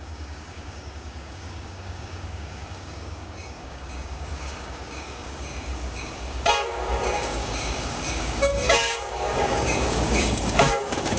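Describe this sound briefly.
New York & Atlantic Railway locomotive 261 approaches with a low diesel rumble that grows louder.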